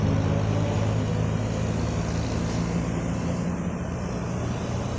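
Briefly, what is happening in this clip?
Diesel engines of a jeepney and heavy trucks rounding a hairpin bend at low speed, a steady engine drone that drifts in pitch.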